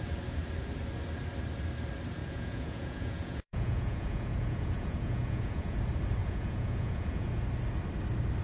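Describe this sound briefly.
Steady rush of air in a paint spray booth: the booth's ventilation fans running, with the hiss of a compressed-air spray gun spraying paint onto a steel chassis frame.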